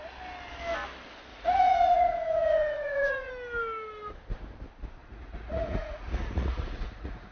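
Vehicle siren: a few short tones, then a loud wail about one and a half seconds in that falls steadily in pitch for nearly three seconds, and a short blip later. Vehicle engine noise rumbles past in the second half.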